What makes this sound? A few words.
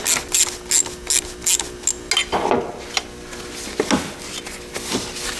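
ratchet wrench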